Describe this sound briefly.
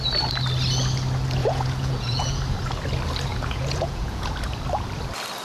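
Kayak paddle strokes with water splashing and dripping off the paddle blades.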